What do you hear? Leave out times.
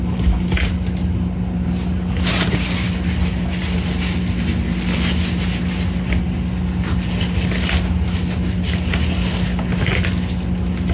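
Scattered clicks and light knocks from hands handling an air rifle's metal parts and bottle adapter, over a steady low hum.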